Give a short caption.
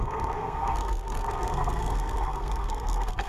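Steady ride noise from a GoPro mounted on a BMX bike rolling along a paved street: a constant low rumble of wind and road, with small rattles and knocks from the bike.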